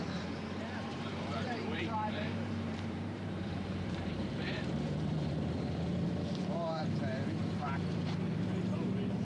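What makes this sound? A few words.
engine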